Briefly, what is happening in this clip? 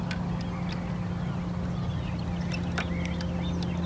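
A boat motor humming steadily at low speed, with scattered bird chirps and a few light clicks over it.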